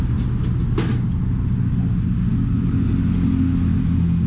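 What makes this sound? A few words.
traffic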